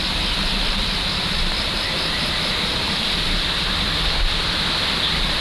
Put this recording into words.
Ecological Park, Walking along the stream